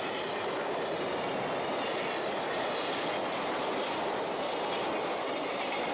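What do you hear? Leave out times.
A JR Freight EF210 electric locomotive and its long high-speed container freight train passing at speed.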